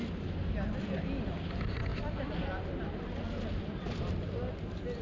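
Wind rumbling on the microphone, under the faint voices of other people talking, with a brief knock about one and a half seconds in.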